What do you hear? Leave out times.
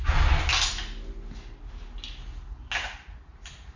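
Handling of a BSA Scorpion Cadet .177 air rifle: a rustle as it is handled.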